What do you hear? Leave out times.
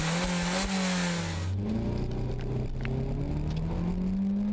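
Peugeot 207 THP's 1.6-litre turbocharged four-cylinder engine: revving up and down several times in quick succession.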